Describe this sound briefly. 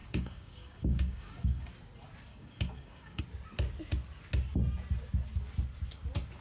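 Hands clapping and slapping as an ape copies a man.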